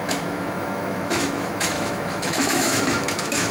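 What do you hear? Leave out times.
Irregular plastic clicks and clatter as the cuvette container of a Cobas Integra 400 plus analyser is handled and slid back into its slot, the loose plastic cuvettes inside rattling.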